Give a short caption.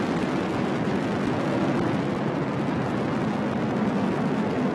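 Launch noise of an Atlas V rocket climbing after liftoff: a loud, steady, dense rumble from its RD-180 main engine and solid rocket boosters firing together.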